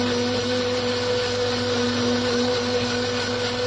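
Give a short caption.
Electric blender switched on with a sudden start, its motor running at a steady pitch as it blends banana and milk into a shake.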